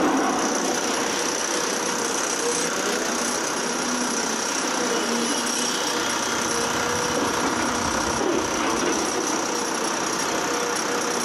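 Construction machinery running steadily on a building site, with a loud knock just after the start and two smaller knocks about two-thirds of the way through.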